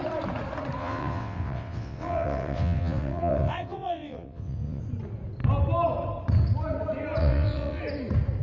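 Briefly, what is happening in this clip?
A basketball being dribbled and played on a sports-hall wooden court: repeated ball-bounce thuds with a few sharp squeaks of trainers on the floor, under indistinct shouting from players and onlookers, all echoing in the large hall.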